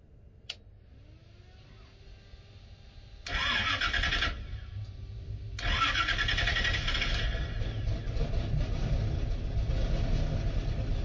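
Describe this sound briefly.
Stock car engine being started: two sharp clicks.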